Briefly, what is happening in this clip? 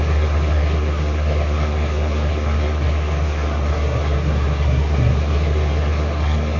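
LiuGong B160C crawler bulldozer's diesel engine running steadily under load as it pushes dirt, a deep steady hum with a fainter higher tone that wavers slowly in pitch.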